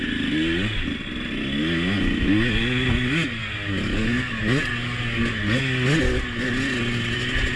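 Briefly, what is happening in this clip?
Husqvarna 125 motocross bike being ridden hard over a dirt track, its engine revving up and dropping back again and again as the rider accelerates, shifts and slows. Clatter from the bike over the rough ground runs through it.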